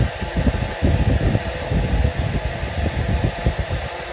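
Red tabby cat purring close up while being stroked: a low, steady rumble that swells and dips every second or two.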